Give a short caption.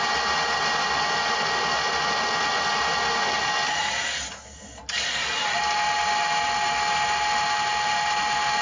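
Metal lathe running with a steady whine while an M40x1.5 thread is screw-cut.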